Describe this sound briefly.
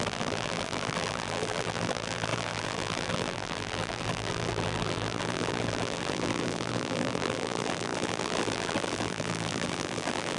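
Outboard-powered center-console boats running at speed through choppy inlet water: a steady outboard engine drone over rushing water and spray.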